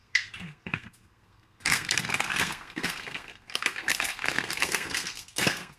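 Plastic food packet crinkling as it is handled and opened: a few sharp crackles, then from about one and a half seconds in, long stretches of continuous crinkling.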